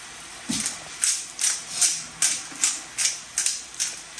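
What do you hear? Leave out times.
White pepper shaken from a small spice jar over a frying pan.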